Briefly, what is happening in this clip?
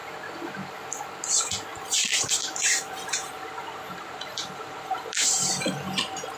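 Chilli crab being eaten by hand: scattered wet clicks and short crackles as the shell pieces are picked apart in the sauce, with squelching.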